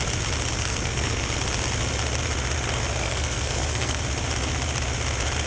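Cessna 150's engine and propeller running steadily at reduced power in slow flight, heard from outside the cabin under heavy wind rush on the microphone.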